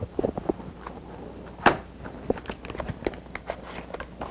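A cardboard product box being opened and handled: a scatter of light scrapes and clicks, with one sharper snap a little under two seconds in.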